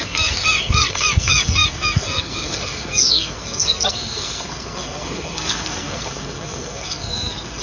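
A bird calling in a fast run of nasal, honking notes, about five a second, that stops about two seconds in. A little later comes a short falling swish as a fishing rod is cast.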